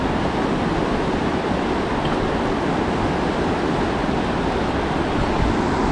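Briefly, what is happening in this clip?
Steady rushing of river rapids.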